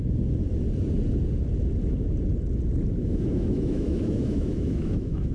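Strong wind buffeting the action camera's microphone as a loud, steady rumble, with surf washing up the beach beneath it. A few faint clicks come near the end.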